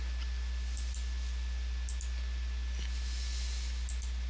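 Computer mouse clicking: three quick pairs of sharp clicks, about one, two and four seconds in, over a steady low electrical hum.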